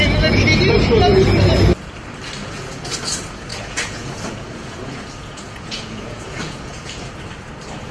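Loud street noise of voices and traffic, recorded on a phone, cuts off suddenly about two seconds in. After it comes a quiet room with faint scattered rustles and clicks of paper sheets being handled.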